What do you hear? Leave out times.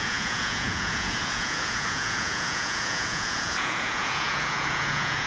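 Muddy floodwater rushing and churning through barrage gates.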